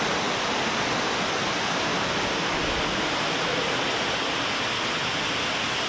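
Ruby Falls, a 90-foot underground waterfall, with a steady, even rush of falling water.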